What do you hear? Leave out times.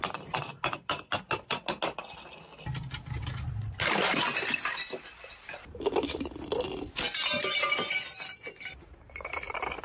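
Filled glass jars clattering and clinking as they tumble down concrete steps, with glass breaking. Several separate runs of rapid hits, with short pauses between them.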